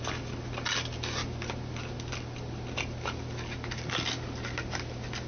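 Scattered light clicks and taps of small objects being handled, the sharpest about half a second in, over a steady low hum.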